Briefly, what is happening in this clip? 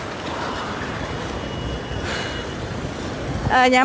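Road traffic passing on a highway.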